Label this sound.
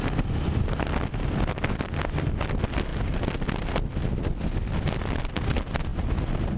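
motor scooter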